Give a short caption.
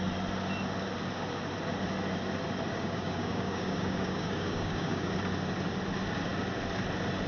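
Kubota combine harvester's diesel engine running steadily, a low hum that swells and fades a little over a constant wash of machine noise.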